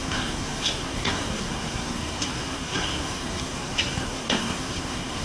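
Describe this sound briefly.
Tennis rally: a string of sharp, irregularly spaced knocks of the ball off racket strings and the court.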